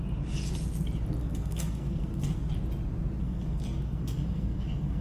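Slurping and chewing a mouthful of spicy instant noodles: a series of short, wet slurps and smacks over a steady low background hum.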